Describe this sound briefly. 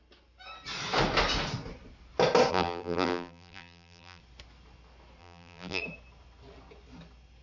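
Kitchen handling noise: a metal sheet pan with a wire rack being moved, and an oven door opening and shutting, in a series of clunks, knocks and sliding scrapes over a low hum.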